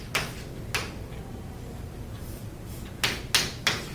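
Chalk strokes on a chalkboard as lines and letters are drawn: three short strokes in the first second, a pause, then three more near the end.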